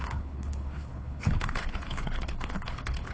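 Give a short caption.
Typing on a computer keyboard in short bursts of quick key clicks with pauses between, faint, with a few single sharper knocks.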